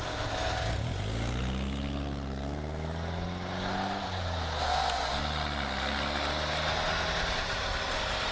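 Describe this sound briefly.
A classic car's engine revving and pulling away, its pitch rising in steps as it accelerates through the gears.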